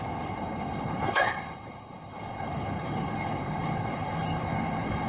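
A metal bat striking a ball once, about a second in: a single sharp ping with a brief ring.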